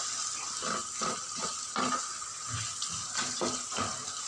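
Minced meat (keema) with onions frying and sizzling in oil in a non-stick pan while a spatula stirs it, with repeated short scrapes and light knocks of the spatula against the pan.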